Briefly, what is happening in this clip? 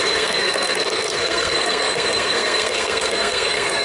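Small electric motors and gearboxes of a 1/14-scale RC construction machine running: a steady high whine over a dense, rattling clicking of gears and mechanism.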